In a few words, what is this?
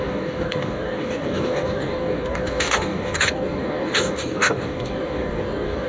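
pen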